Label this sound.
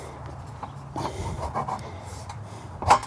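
tent canvas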